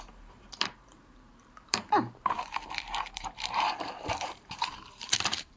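Toxic Waste candy wrapper crinkling and rustling as it is handled and opened, mostly in the second half.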